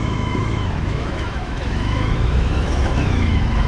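Small motorcycle or scooter engine running on the move, getting louder about two seconds in as it pulls harder, with a high whine gliding up and down above it.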